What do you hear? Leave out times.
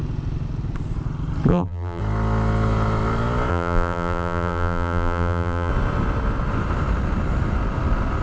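Yamaha NMAX scooter's single-cylinder engine at full throttle from a standstill. After a moment of idling.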